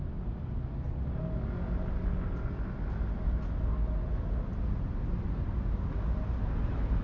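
Street traffic: a motor vehicle's engine running as a low rumble, growing steadily louder.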